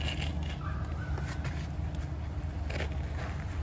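A tent stake being pushed by hand into gritty dirt and pressed down underfoot, giving faint scrapes and crunches over a steady low rumble.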